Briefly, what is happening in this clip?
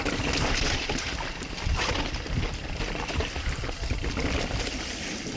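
Mountain bike being ridden over a dirt and rock trail: continuous tyre and riding noise broken by frequent irregular knocks and rattles.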